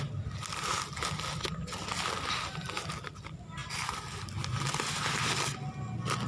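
Black plastic polybag crinkling, with leaves rustling, as hands handle a potted vinca seedling; it comes in three or four bursts of a second or two each, over a low steady hum.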